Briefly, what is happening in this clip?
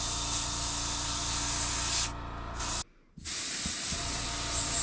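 Airbrush spraying paint at about 20 PSI: a steady hiss of air and paint, broken by several short pauses where the trigger is let off. Under it runs the steady hum of the air compressor.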